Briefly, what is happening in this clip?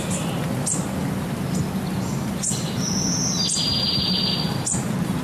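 Looped birdsong backing track.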